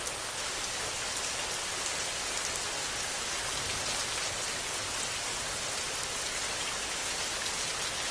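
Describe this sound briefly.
Steady rain falling: an even, unbroken hiss with fine scattered drop ticks through it.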